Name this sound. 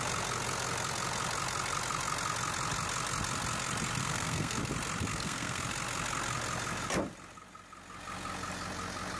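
diesel engine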